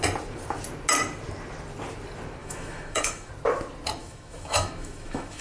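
Steel spoon and fork clinking and scraping against a glass mixing bowl while stirring a crumbly coconut, jaggery and khoya filling: irregular light clinks, the sharpest about a second in.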